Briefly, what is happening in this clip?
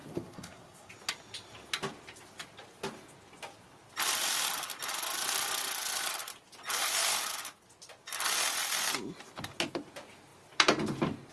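Ratchet wrench ratcheting in three quick runs, loud and dense, among scattered clinks and knocks of tools on metal.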